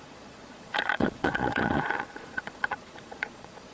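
Underwater clicks and knocks: a quick cluster of sharp clicks about a second in, then scattered faint ticks.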